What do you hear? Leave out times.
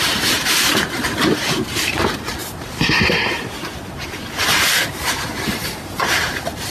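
Pen drawing on paper: faint, irregular scratchy strokes with a few light clicks.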